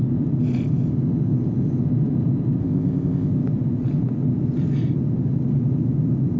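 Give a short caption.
Steady low rumble inside a jet airliner's cabin during its descent: engine and airflow noise heard from a window seat over the wing.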